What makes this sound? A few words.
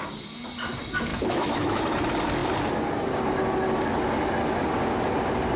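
diesel locomotive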